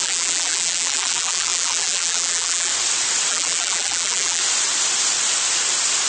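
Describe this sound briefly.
Heavy rain pouring steadily onto trees, leaves and bare ground, a dense, even hiss that holds constant throughout.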